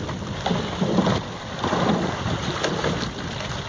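Splashing and rushing water from the oars and hull of a coxed rowing eight passing close by, with wind rumbling on the microphone.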